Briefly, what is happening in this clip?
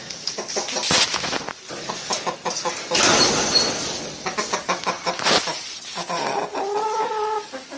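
A flock of hens, mostly laced Wyandottes, clucking.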